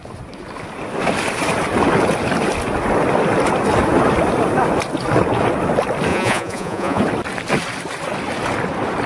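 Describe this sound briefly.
Choppy sea water splashing and sloshing around a sea kayak, with wind buffeting the microphone.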